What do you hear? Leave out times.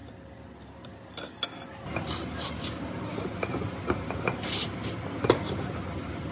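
Metal parts and hand tools being handled, clinking and knocking at irregular intervals.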